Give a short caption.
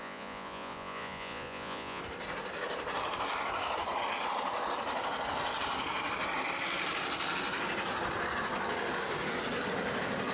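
Harzer Schmalspurbahnen narrow-gauge steam train approaching, its running noise growing steadily louder.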